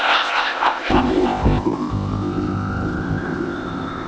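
Laughter for about a second. Then, after a cut, a low rumble with a single slow wailing tone that rises and then falls back, like a distant siren.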